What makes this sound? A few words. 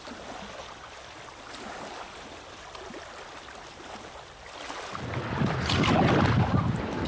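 sea waves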